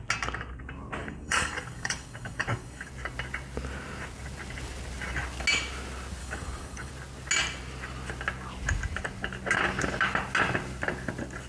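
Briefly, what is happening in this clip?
Metal parts of a race-car pedal box clinking and clicking as the balance-bar clevises are handled and adjusted by hand: irregular light knocks with a few sharper ones.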